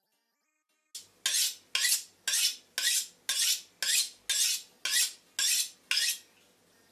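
Chef's knife being honed on a steel rod: about a dozen quick metallic scraping strokes, about two a second, starting about a second in.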